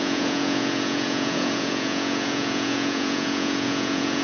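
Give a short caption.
A machine running steadily: a loud, even noise with a constant hum underneath.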